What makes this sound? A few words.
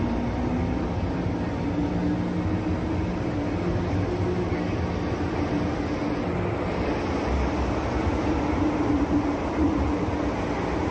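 metro train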